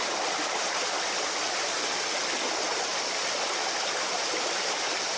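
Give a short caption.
A small stream running over rocks through a narrow rock gorge: a steady, even wash of flowing water that does not let up.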